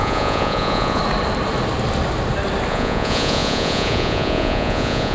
Madrid, Parque del Retiro, Crystal Palace - trailer instalation
(binaural) airy ambience of the Cristal palace. perplexed visitors looking at and discussing an art installation located in the middle of the hall.